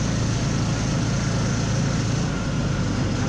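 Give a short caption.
Open off-road vehicle's engine running steadily as it drives along a dirt track, a continuous low drone with road noise.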